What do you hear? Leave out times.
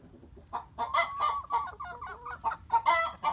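A flock of chickens clucking in short bursts.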